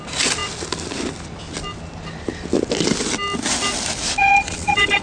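Metal detector giving short beeps at several different pitches as it sounds off on a target still in the bottom of a dug hole, mixed with a few scrapes and knocks of a hand digging tool in the soil.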